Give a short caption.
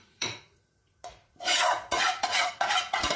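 Spatula scraping and knocking against a frying pan as the cooked curry is scraped out of it: a few separate knocks.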